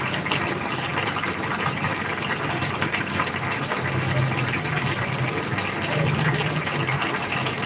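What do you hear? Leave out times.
Egg curry gravy simmering in a pan on a gas stove, a steady soft bubbling and crackling with a low hum underneath.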